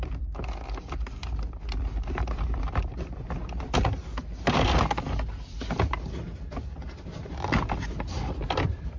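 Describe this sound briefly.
Irregular plastic clicks, knocks and rattles of wiring connectors being unplugged and dashboard console trim being worked loose.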